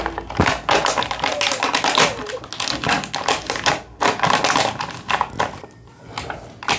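Irregular tapping, clicking and scratching as a baby handles a small pink plastic toy and pats a woven plastic floor mat. The taps come thick and fast at first and thin out near the end.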